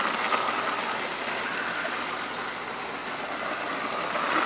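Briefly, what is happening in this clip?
Lionel toy train running around a loop of tinplate track, a steady metallic rattle and whir of wheels and motor.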